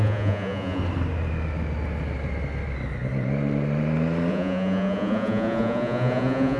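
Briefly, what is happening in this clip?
Triumph Speed Triple 1050's three-cylinder engine under way, with its revs climbing and dropping sharply at each upshift several times.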